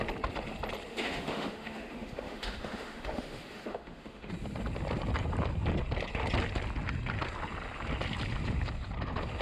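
Mountain bike descending rocky singletrack: tyres rolling and crunching over loose stone, with a clatter of knocks and rattles from the bike over the rocks. Wind buffets the microphone, and the rumble grows louder about halfway through as the pace picks up.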